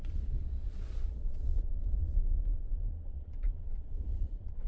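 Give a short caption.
Low, steady rumble of a car driving slowly on a snow-covered road, heard from inside the cabin.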